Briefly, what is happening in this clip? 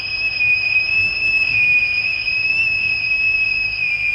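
Factory whistle blowing the six o'clock signal.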